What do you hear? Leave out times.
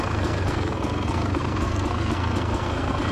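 Dirt bike engine running on the trail.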